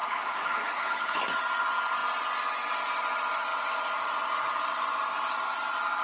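Model train's small electric motor and gears running with a steady whine, with one sharp click about one and a half seconds in.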